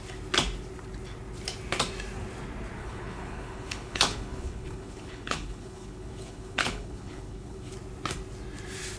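Trading cards being flipped one at a time off a hand-held stack by gloved hands, a soft flick or snap every second or so, over a faint steady hum.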